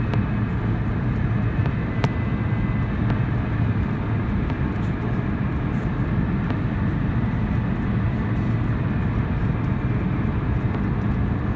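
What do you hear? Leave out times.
Steady cabin noise of an Airbus A350-900 in flight, heard from a window seat: an even rumble of its Rolls-Royce Trent XWB engines and airflow, with a low hum.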